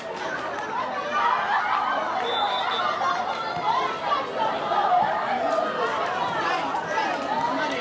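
A crowd of schoolchildren chattering, many young voices talking and calling out over one another.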